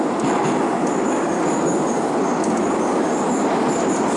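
Metro train running through a tunnel, heard from inside the carriage: a loud steady rumble with a thin high wheel squeal coming and going.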